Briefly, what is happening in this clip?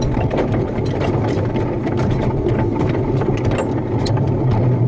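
Small ride-on backyard train hauling a car of firewood logs along its track.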